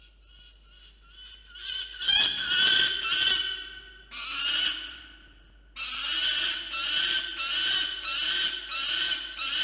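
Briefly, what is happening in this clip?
Peregrine falcon calling: a long series of loud repeated calls, starting faint and building.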